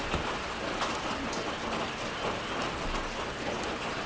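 Steady background hiss with many faint, scattered ticks throughout, like light rain.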